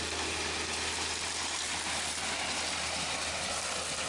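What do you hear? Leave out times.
Large tractor's diesel engine running steadily under load while pulling a multi-furrow plough through the soil, a deep constant drone.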